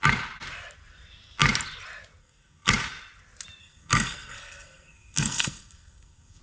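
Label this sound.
sledgehammer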